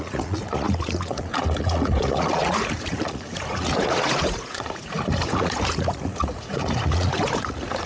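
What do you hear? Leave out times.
Kayak paddles splashing through slushy brash ice.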